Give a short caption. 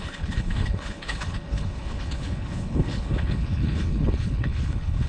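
Small clicks and taps of a coaxial cable's N-type connector being handled and screwed onto the enclosure's antenna port, over a loud, uneven low rumble.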